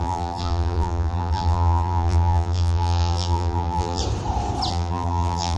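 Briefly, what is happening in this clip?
Small birds chirping, many short high chirps scattered throughout, over a steady low rumble.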